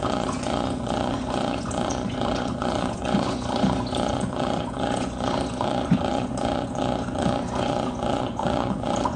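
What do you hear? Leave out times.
Steady mechanical hum with a regular pulsing, under a few soft taps and scrapes of a silicone spatula stirring scrambled eggs in a skillet.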